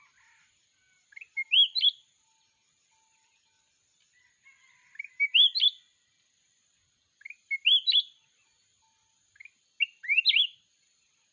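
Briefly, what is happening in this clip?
Bulbul singing.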